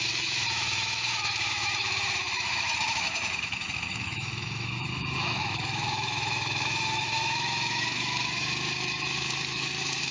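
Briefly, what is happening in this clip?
Small garden tractor engines running hard as the tractors churn through deep mud, the engine pitch rising and falling with the throttle.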